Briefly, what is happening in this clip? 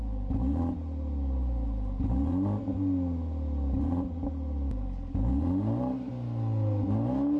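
BMW 330i (G20) 2.0-litre turbocharged four-cylinder engine idling with its exhaust close by, blipped again and again: short revs that rise and fall back to idle, often two in quick succession.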